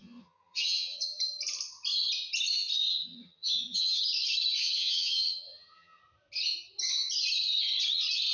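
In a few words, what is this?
parrot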